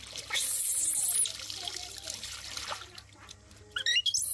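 Water splashing and trickling as a baby monkey is washed by hand on a wet concrete floor, with two louder bursts of splashing, about half a second in and near the end.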